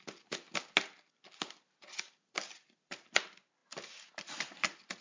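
Kitchen knife chopping charred, charcoaled carrots on a cardboard tray: a string of sharp, irregular chops, about two to three a second.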